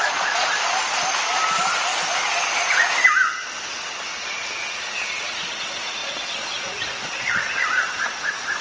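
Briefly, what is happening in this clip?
Water pouring steadily from a hollow-log flume.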